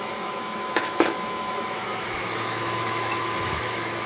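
Two sharp clicks about a second in, a fifth of a second apart, from a small chrome-plated wrench being handled, over a steady room hum with a faint high whine.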